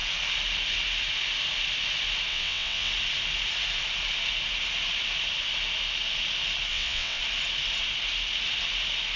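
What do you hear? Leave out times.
Steady wind and road noise from a motorcycle riding through town, with a low engine rumble underneath.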